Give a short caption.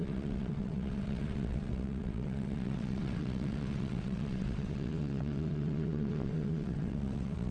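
Motorcycle engine running at riding speed, its note shifting up and down in pitch several times, under a steady rush of wind and road noise.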